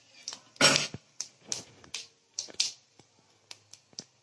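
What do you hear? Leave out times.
Whole spices (fennel, fenugreek and nigella seeds with a dried red chilli and bay leaves) spluttering in hot oil in a kadai.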